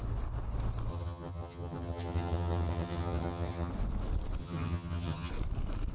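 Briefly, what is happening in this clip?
Wind rushing and buffeting over the microphone of a camera carried on a moving bicycle, a steady noise with a heavy low rumble.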